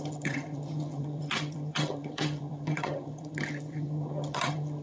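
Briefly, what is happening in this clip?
Silicone pop-it bubbles being pressed and popped by a finger: short, sharp pops at an irregular pace, sometimes one at a time and sometimes two or three in quick succession.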